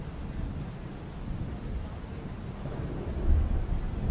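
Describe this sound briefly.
Steady heavy rain with rolling thunder.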